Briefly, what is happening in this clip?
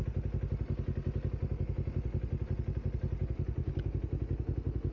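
Kawasaki Ninja 250R's parallel-twin engine.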